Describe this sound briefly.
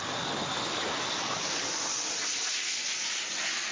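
AMX attack jets' Rolls-Royce Spey turbofans running at takeoff power.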